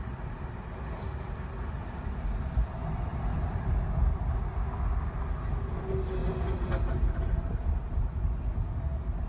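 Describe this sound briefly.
Car driving along a city street: a steady low rumble of road and engine noise.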